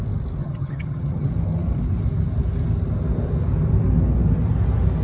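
Steady low outdoor rumble with no distinct event standing out, slowly growing louder.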